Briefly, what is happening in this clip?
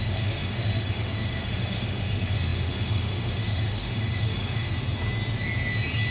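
Electric car-paint polisher running steadily as it buffs the paintwork: a constant low hum with a thin high whine over it.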